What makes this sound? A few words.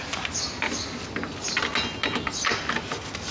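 ratchet wrench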